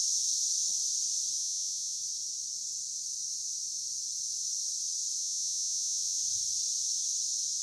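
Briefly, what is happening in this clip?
A chorus of male Brood X periodical cicadas singing their mating call.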